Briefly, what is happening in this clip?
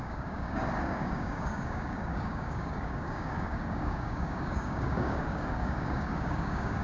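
TEM2M diesel shunting locomotive hauling a freight train slowly: steady diesel rumble and the grind of wheels on rail, growing gradually louder as it draws nearer.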